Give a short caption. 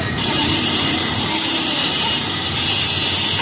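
A few sharp metallic clicks and knocks.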